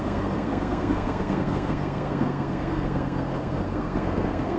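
Yamaha XSR155's single-cylinder 155 cc engine running steadily while riding, over a constant rush of wind and road noise.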